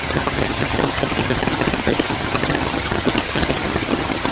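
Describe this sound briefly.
Heavy tropical rain falling steadily on dense foliage and a wet path: an even hiss made of countless small drop impacts.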